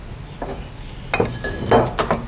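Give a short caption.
Hammer blows on a steel drift, driving a tapered roller bearing onto a Jaguar E-type rear hub.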